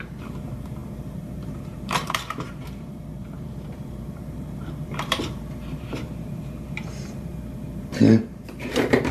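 A screwdriver clicking against the plastic key switch and its spring clips on an Apple II Plus keyboard: a few separate sharp clicks over a steady low hum, with a brief louder sound near the end.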